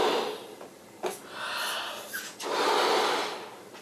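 A person blowing up a balloon: long, hard puffs of breath into the balloon, with quick breaths drawn in between.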